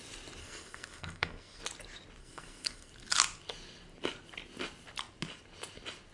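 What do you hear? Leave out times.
A person chewing and eating close to the microphone, with irregular wet mouth clicks and smacks and a few louder bites.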